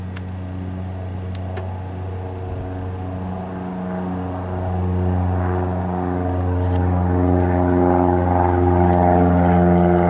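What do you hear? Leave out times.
Cessna 172 Skyhawk single-engine propeller plane flying overhead with a steady drone.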